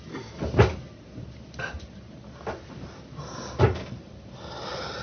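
A few dull knocks and thumps, two louder ones about three seconds apart, followed by soft rustling near the end.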